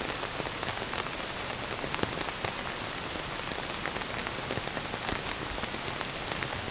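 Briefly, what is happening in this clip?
Steady heavy rain, with scattered single drops tapping louder now and then.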